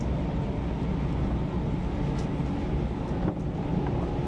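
Steady rumble of an E4 series Max double-decker Shinkansen heard from inside the car as it pulls into a station, with faint steady tones and a few light clicks over the running noise.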